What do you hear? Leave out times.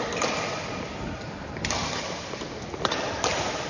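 Badminton rackets striking a shuttlecock during a doubles rally.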